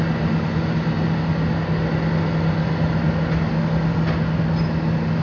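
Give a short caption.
Hitachi 350 long-reach demolition excavator's Isuzu six-cylinder diesel running steadily, while its bucket pulls down a concrete block wall.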